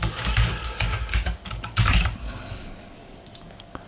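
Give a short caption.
Computer keyboard being typed on.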